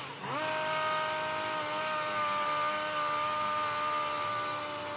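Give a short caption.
Stihl HS 82 T two-stroke petrol hedge trimmer running at high revs as it cuts. The engine is throttled up and down again and again, with short drops toward idle a few times between passes.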